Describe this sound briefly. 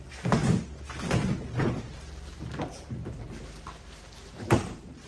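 Bubble-wrapped steel lift parts being handled and pulled out of a wooden shipping crate: plastic wrap rustling in irregular bursts.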